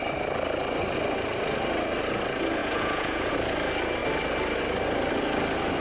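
Red air ambulance helicopter lifting off from the ground and rising into a hover: steady rotor and turbine noise with a thin, steady high-pitched whine over it.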